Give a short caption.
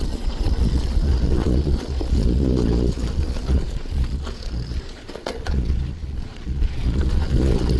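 Mountain bike ridden fast down a rough dirt trail: tyres and frame rumbling and rattling over rocks and roots, with a few sharp knocks.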